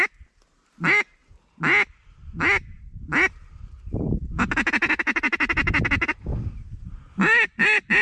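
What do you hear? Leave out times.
A mallard duck call blown to imitate a hen mallard, calling to a duck coming back in: long buzzy runs of rapid notes alternating with strings of loud, sharp quacks.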